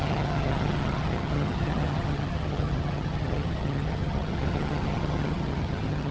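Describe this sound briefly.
Steady roar of Niagara Falls crashing onto the boulders at its base, with spray and choppy water. Wind rumbles on the microphone.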